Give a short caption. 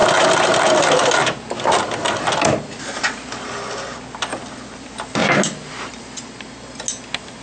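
Sewing machine stitching a row of long basting stitches.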